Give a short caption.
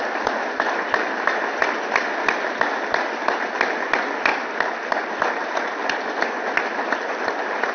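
Audience applauding.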